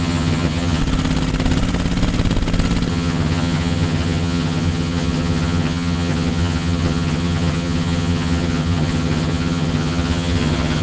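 Hand-held, hose-fed pneumatic hammer (air breaker) chiselling into concrete, running steadily with fast, even blows.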